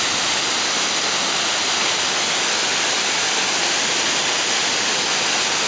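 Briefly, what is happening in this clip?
Waterfall and the rocky stream below it, a steady, unbroken rushing of falling and tumbling water.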